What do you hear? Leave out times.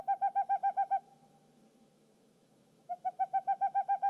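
Boreal owl (Tengmalm's owl) singing.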